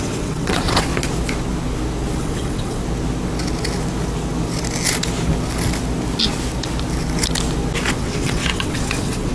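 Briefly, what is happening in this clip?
Scattered light clicks and taps of hands handling a hot glue gun and fabric on a cutting mat, over a steady low hum.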